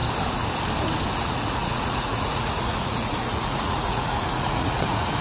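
Steady outdoor background hiss with no distinct source, with a faint short high chirp about three seconds in.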